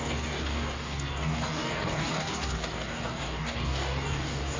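Humvee engine and drivetrain running steadily while driving, heard from inside the cab: a low, even hum with road and cab noise over it.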